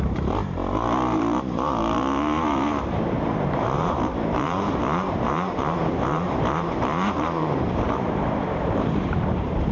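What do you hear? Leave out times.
Dirt bike engine being ridden hard, revving up and down over and over as the throttle opens and closes.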